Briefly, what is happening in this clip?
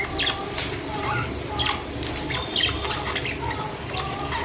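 A flock of budgerigars chirping and chattering.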